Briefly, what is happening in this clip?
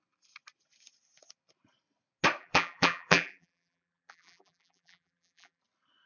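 Clear plastic card sleeves rustling and crinkling in fits as a trading card is worked into them by hand.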